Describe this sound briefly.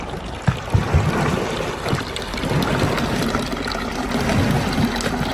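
Water trickling and splashing from the spout of a stone village fountain into its trough, over a steady hiss, with a few louder knocks.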